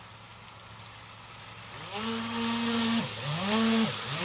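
Electric RC speed boat's motor running hard as it passes close, its pitch holding and then rising and falling several times with the throttle, over the hiss of the spray from the hull.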